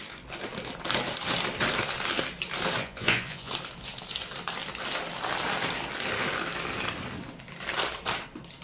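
Clear plastic bag of almonds crinkling as it is handled and emptied, with the almonds spilling out onto a cloth in an irregular run of small clicks and rustles.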